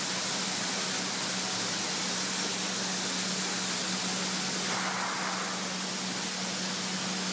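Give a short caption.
Rice-processing plant machinery running: a loud, steady rush of noise over a low hum.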